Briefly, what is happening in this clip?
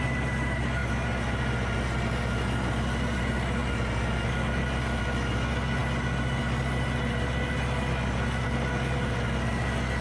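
Homemade tractor's 140 hp Iveco diesel engine running steadily under load while pulling a field cultivator, with a steady high whine on top.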